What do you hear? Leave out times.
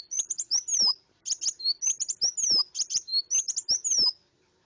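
Crimson sunbird calls from a recording: rapid runs of high, thin chirps with faint background noise behind them.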